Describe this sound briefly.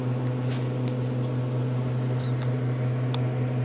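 Steady low hum throughout.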